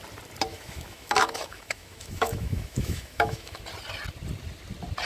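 Irregular knocks and clatters, about one every half second to second, some with a short ring after them, over a low wind rumble on the microphone.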